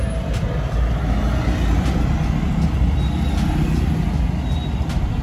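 Steady low vehicle rumble, with a few faint clicks of plastic dashboard trim being pressed into place.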